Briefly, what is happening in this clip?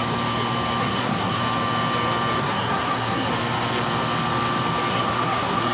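Large thermoforming machine running with a steady, even mechanical hum and a thin, constant high whine above it.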